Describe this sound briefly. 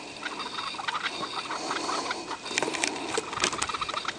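Chukar partridges clucking and calling in quick series of short notes, over a dense patter of small clicks and rustling.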